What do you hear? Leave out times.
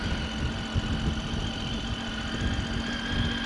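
Motorcycle engine pulling away.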